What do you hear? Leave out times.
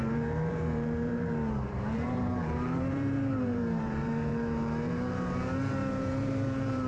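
Snowmobile engine running hard under load in deep powder snow.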